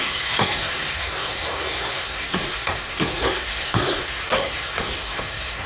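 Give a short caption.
Chili-tomato sauce for koshari (daqqa al-shatta) sizzling in a pan on the hob, a steady hiss, while a spoon stirs it and knocks against the pan now and then.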